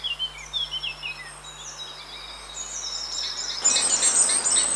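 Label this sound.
songbird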